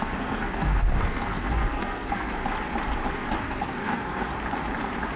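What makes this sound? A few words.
audience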